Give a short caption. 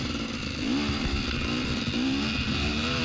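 2014 KTM XC-W 250 two-stroke dirt bike engine, heard close from on board, revving up and falling back again and again as it is ridden along a rough trail, with knocks and rattles from the bike over the bumps.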